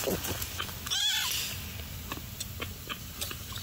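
A very young kitten mewing once, a short high-pitched mew that bends in pitch about a second in, followed by faint small ticks.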